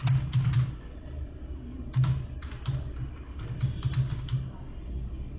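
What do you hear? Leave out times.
Computer keyboard being typed on, keys clicking in several short bursts with brief pauses between them.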